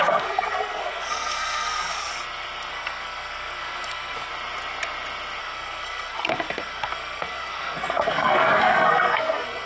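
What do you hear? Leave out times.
Scuba regulator breathing heard underwater: a short high hiss as air is drawn through the demand valve.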